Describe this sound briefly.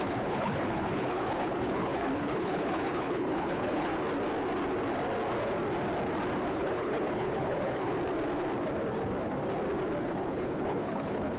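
Jet noise from a BAE Hawk's Adour turbofan engine as the jet flies overhead.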